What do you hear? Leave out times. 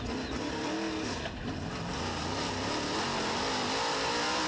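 Race car engine at speed, heard from inside the car, its pitch rising and falling as it revs.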